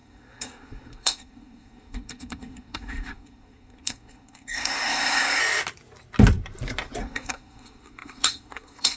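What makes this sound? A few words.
power driver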